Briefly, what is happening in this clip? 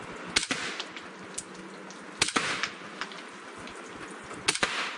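Ruger 10/22 semi-automatic rifle firing 40-grain subsonic .22LR rounds.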